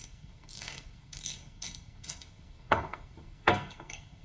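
Hand ratchet clicking in short bursts as it backs out the long through-bolts of a Minn Kota trolling motor's motor housing. Two sharp knocks follow about three and three and a half seconds in, the second the louder.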